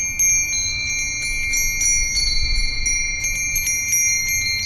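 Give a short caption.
A set of Japanese wind chimes, including a Myochin fire-chopstick chime and Nambu cast-iron bells, ringing together in the breeze with clear, sustained high tones and frequent strikes.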